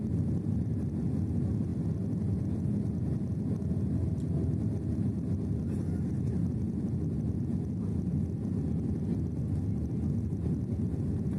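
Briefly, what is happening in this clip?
Steady cabin noise inside a Boeing 767-400 on its descent to land: a low, even rumble of the engines and rushing air.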